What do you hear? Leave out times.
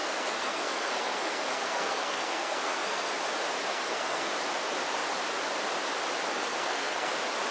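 Jōren Falls, a 25 m waterfall, pouring into its plunge pool: a steady, unbroken rush of falling water.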